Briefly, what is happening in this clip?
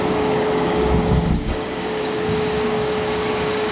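Vacuum cleaner running steadily under a desk, a constant motor whine over its airflow noise.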